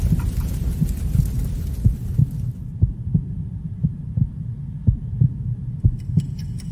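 Heartbeat-like soundtrack thumps, about two a second, over a low hum. A high hiss under them stops about two and a half seconds in, and a sharp ticking starts near the end.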